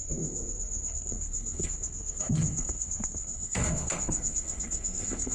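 A cricket trilling steadily in a high, fast-pulsing tone, with a few dull knocks, the loudest about two-thirds of the way through.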